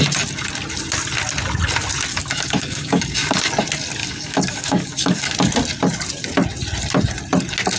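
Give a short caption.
Sea water lapping and slapping against the hull of a small wooden outrigger boat.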